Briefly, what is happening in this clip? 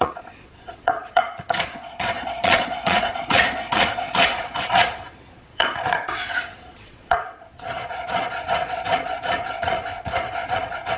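Chef's knife chopping carrot and celery on a wooden cutting board: runs of quick knife strikes against the board, with short pauses between them.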